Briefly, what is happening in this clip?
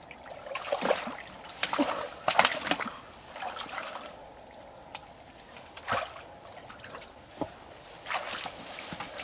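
Irregular sloshing and splashing in shallow water, a few sharp splashes at uneven intervals.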